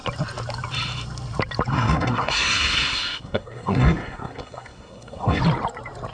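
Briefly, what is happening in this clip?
Scuba diver breathing through a regulator underwater.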